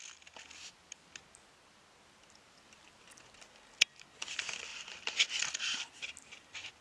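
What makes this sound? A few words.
spoon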